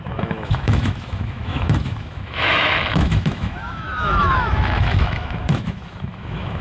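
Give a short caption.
Aerial fireworks shells bursting overhead: about ten sharp bangs at uneven intervals.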